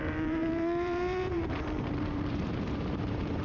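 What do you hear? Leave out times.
Sport motorcycle engine under track riding: the revs fall as the bike slows into a corner.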